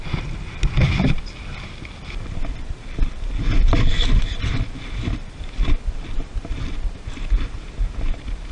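Rustling and bumping noise on a body-worn camera as the angler moves about on a bank of dry leaves and brush, over a low wind rumble on the microphone. Louder knocks come about a second in and again around four seconds in.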